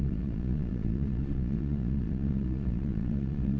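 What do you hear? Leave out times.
Steady cabin noise inside a Boeing 737-700 on approach, heard from behind the wing: the low rumble of its CFM56-7B jet engines and the airflow over the extended flaps, with a faint steady whine above it.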